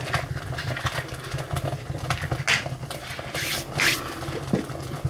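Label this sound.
wood fire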